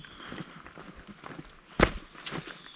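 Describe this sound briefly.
Footsteps on a dirt forest trail strewn with dry leaves and twigs, irregular steps with occasional sharper crunches.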